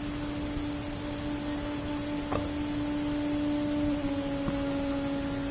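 A faint, steady hum whose pitch dips slightly about three and a half seconds in, with a thin, high continuous tone above it.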